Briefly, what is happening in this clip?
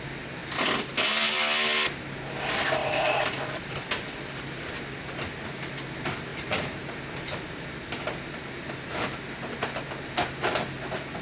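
Cordless impact tool running in a string of short bursts, driving bolts up under the car.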